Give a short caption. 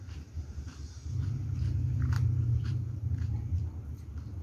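Close-up eating sounds.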